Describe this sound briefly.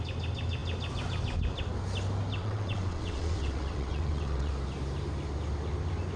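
Honeybees humming steadily around an open hive as its frames are worked.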